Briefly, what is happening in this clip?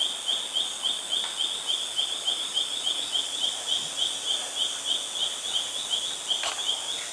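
Rainforest insect chorus.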